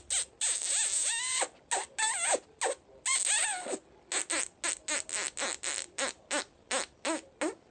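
Rapid wet kissing smacks between an African grey parrot's beak and a woman's lips, about three or four a second through the second half, with squeaky sliding chirps mixed in during the first half.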